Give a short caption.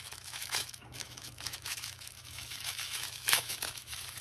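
Hands unwrapping a small white packet of mounting brackets and wiring blocks, the wrapper crinkling and rustling, with a few sharper crackles.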